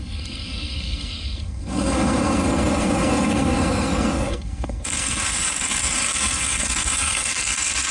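Wood campfire burning, then, after a cut about five seconds in, a steak sizzling in a frying pan over the fire with a steady bright hiss.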